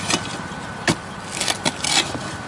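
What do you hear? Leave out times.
Metal spade blade chopping and scraping into dry, clumpy soil.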